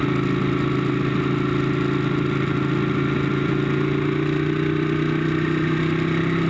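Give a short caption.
Sport motorcycle engine running hard at track speed, heard from the bike's own onboard camera.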